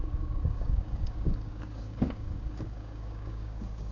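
Knocks and rustles of someone climbing into a car's driver's seat, over a steady low hum. The sharpest knock comes about two seconds in.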